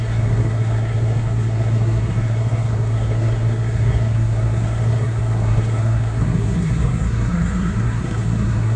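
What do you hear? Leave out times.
Tractor engine running steadily under load while pulling a PTO-driven manure spreader, heard from inside the cab as a continuous low hum.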